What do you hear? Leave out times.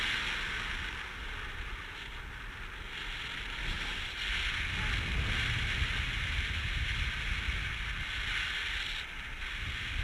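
Airflow buffeting the camera microphone of a paraglider in flight: a steady rushing wind noise with gusty low rumbles that swell and fade.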